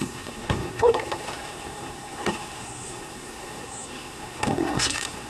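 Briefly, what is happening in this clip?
Handling noise: a run of sharp clicks and knocks.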